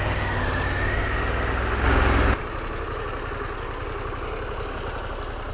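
Harley-Davidson Pan America's V-twin engine running as the motorcycle is ridden, with the sound rising briefly about one and a half seconds in and then dropping abruptly to a quieter, steady engine hum.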